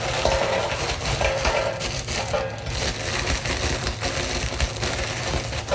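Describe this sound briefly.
Dry ladyfinger biscuits being crushed and broken up by hand into a stainless-steel pan: a continuous irregular crunching and crackling, with the plastic wrapper crinkling as the pieces are pressed out of it.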